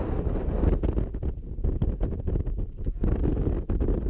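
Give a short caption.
Strong wind buffeting the camera's microphone in loud, gusting rumbles, with a few brief lulls.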